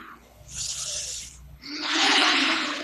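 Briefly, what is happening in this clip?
A group of children taking three deep breaths together for a yoga breathing exercise.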